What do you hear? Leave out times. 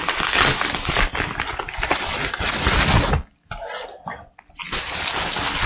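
Crinkling and rustling of a yellow mailer envelope and the wrapping around a mask as it is pulled out.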